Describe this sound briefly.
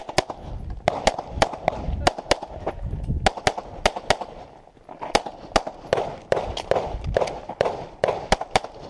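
Semi-automatic pistol firing rapid strings of shots, mostly in quick pairs, with brief pauses between strings while the shooter moves between positions.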